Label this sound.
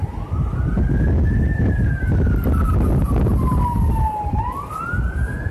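siren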